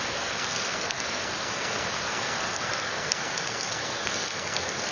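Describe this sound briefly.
Garlic slices sizzling in oil in a black pan over an open wood fire, with the fire crackling.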